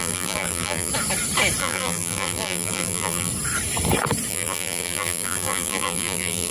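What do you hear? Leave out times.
White ibises calling in a nesting colony: many short calls overlapping in quick, irregular succession.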